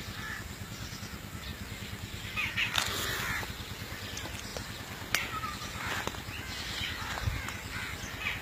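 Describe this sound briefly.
Crows cawing, faint and intermittent.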